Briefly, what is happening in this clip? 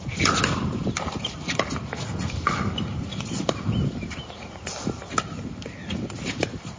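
Pickleball paddles striking a hard plastic ball in a rally.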